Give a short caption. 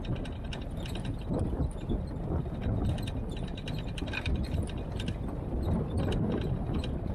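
Military-style Jeep driving on a rough gravel track, its engine running with a steady rattle of the body and fittings and scattered knocks as it rides over bumps.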